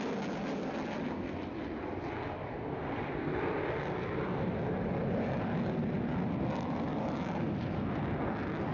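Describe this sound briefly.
Mitsubishi F-15J Eagle's twin F100 turbofan engines running loud in a display pass.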